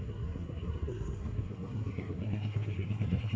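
A motor vehicle's engine running close by, growing louder over the last second and a half.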